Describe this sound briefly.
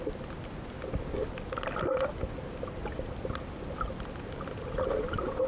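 Muffled underwater sound picked up by a submerged camera.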